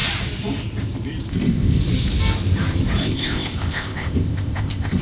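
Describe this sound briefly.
Inside a 2013 Daewoo BS106 NGV city bus under way: the rear compressed-natural-gas engine runs with a steady low rumble under road and tyre noise.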